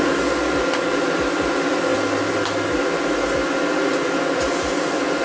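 Welding equipment running with a steady whir and hiss while steel tubes are tack-welded, with a few faint clicks.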